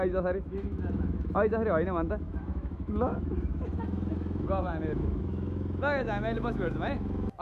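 Motorcycle engine running steadily, heard under voices, stopping abruptly near the end.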